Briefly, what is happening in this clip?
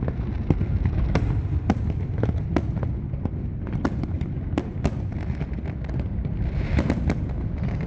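Fireworks display: many sharp bangs and crackles at irregular intervals over a steady low rumble.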